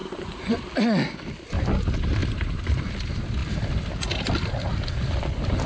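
Mountain bike riding over a grass course: a steady rumble of wind on the microphone and knobbly tyres rolling on grass sets in about one and a half seconds in. Just before it, a brief, loud pitched sound rises and falls once.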